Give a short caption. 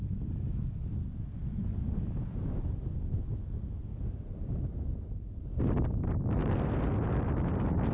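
Wind buffeting the microphone on an exposed glacier ridge.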